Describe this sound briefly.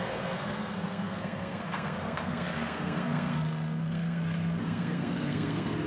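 A pack of hobby-class pickup race trucks running laps on an oval track. Several engines are heard at once, their pitches shifting up and down as the trucks accelerate and pass.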